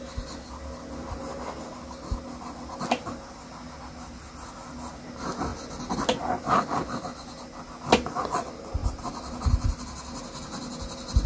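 Graphite pencil scratching faintly across drawing paper in short hatching strokes, busiest about five and a half to six and a half seconds in, with a few soft knocks.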